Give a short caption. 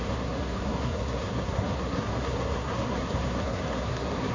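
Case IH 8260 Axial-Flow combine running: a steady engine drone with a held whining tone over it.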